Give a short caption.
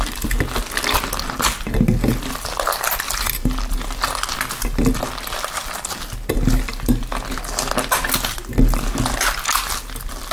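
Hands squeezing and kneading green slime mixed with beads and foam chunks: a steady run of small crackles, pops and squishes.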